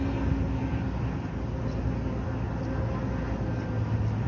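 Steady low engine drone of heavy construction machinery working, with a faint steady hum running through it.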